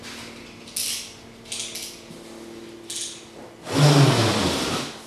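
Handling a large cardboard shipping box: a few short scrapes, then a louder rub of hands across the cardboard lasting about a second, about four seconds in.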